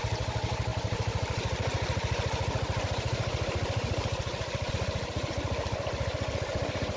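Motorcycle engine running steadily at low speed, with a rapid, even pulse, under a steady hiss as the bike moves along a flooded road.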